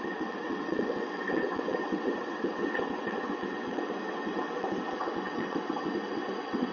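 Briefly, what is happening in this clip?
Navien NCB combi boiler running with its burner lit, a steady hum of combustion and fan noise.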